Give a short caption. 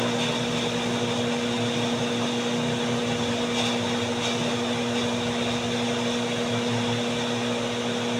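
An electric motor switches on suddenly and runs with a steady hum and a high hiss.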